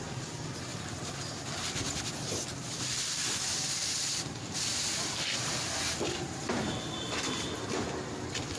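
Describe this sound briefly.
Small steel trowel scraping and smoothing wet sand-and-cement mortar along a moulded cornice.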